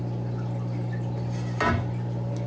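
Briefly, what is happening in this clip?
Two brief knocks from handling the aquarium's glass lid over its cardboard box.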